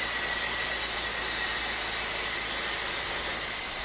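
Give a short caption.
Isuzu NHR55's turbocharged four-cylinder diesel running on the road, heard from inside the cab with the engine cover open. It is a steady engine hum with the turbo's thin high whistle gliding up and down.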